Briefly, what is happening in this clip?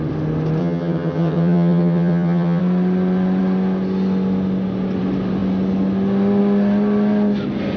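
Audi S3 2.0 TFSI turbocharged four-cylinder engine in a modified VW Caddy, heard from inside the cabin, pulling at high revs under full load.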